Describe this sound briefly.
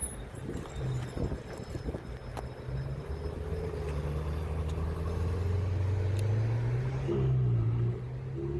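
Ferrari 488's twin-turbo V8 engine pulling away at low speed.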